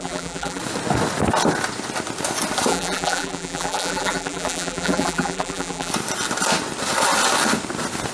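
Plastic cling film crinkling and crackling as hands pull at it over a glass bowl, in scattered sharp clicks with a short rustle about three-quarters of the way through.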